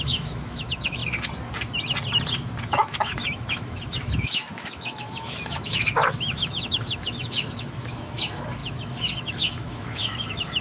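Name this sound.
chicken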